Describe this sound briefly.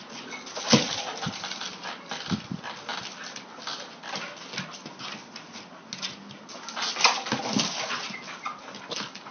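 A dog playing tug with a rope toy hung from a tree branch, jumping and yanking at it: the branch and its leaves shake and rustle in several loud bursts, with small noises from the dog in between.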